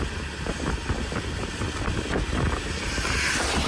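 Rain and small hail knocking irregularly on a car's body and windshield, over a steady low rumble of road and wind. A hiss swells about three seconds in and fades.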